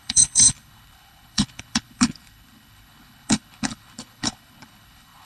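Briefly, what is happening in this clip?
Small precision screwdriver clicking and scraping against a plastic MP3 player casing while opening it: scattered faint, irregular ticks.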